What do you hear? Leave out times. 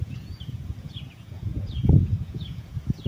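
Wind buffeting the microphone in irregular low gusts.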